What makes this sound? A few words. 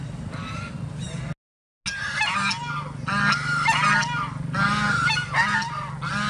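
birds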